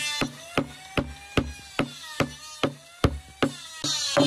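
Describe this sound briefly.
A power tool's motor whining as it is worked against wood.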